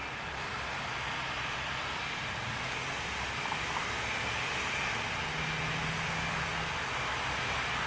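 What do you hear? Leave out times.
Yanmar SV100 mini excavator's diesel engine running as it digs, mixed with passing road traffic: a steady wash of noise with a low engine hum.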